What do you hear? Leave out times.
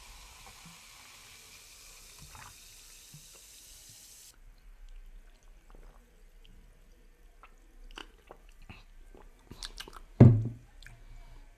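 Pepsi poured from a plastic bottle into a glass mug.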